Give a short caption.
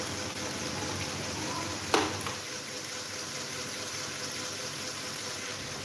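Several electric table fans running together: a steady rush of air over a faint motor hum.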